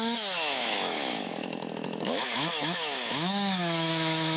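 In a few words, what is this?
chainsaw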